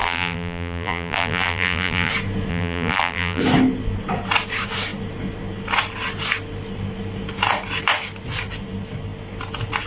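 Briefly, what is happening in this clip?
Chef's knife cutting through soft roasted orange bell pepper and tapping on a wooden cutting board, in irregular strokes, over a faint steady hum.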